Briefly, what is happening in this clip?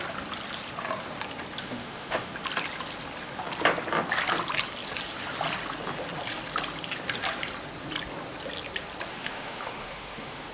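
Water splashing and trickling as a wooden oar dips and pulls through canal water beside a rowed boat.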